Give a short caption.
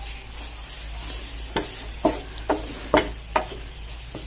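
Wooden spatula stirring and scraping clumps of flour and butter around a nonstick frying pan as a roux fries, over a faint sizzle.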